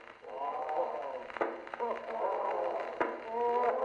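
Three sharp gunshot cracks, about a second and a half apart, a shooting-gallery gun effect on an acoustic-era phonograph cylinder recording. The range is thin and narrow, with no deep bass and no high treble, as played back on an Edison phonograph.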